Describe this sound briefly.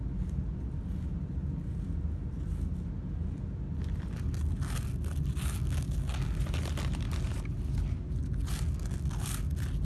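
Cheetos being eaten close to the microphone: crunching and chewing mixed with the crinkle of the snack bag, over a low steady rumble.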